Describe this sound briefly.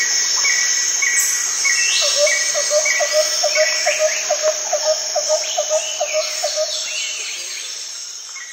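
Several birds calling over a faint background hiss, with strings of quick repeated short notes, high thin whistles and falling chirps.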